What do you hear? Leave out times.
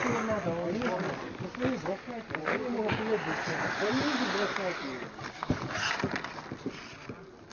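Outdoor rink hockey play: skate blades scraping on the ice, with occasional sharp clacks of sticks and puck, and players shouting indistinctly across the rink.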